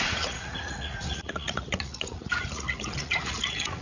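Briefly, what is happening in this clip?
Water poured from a plastic bottle into a wok on a gas burner, splashing into the pan.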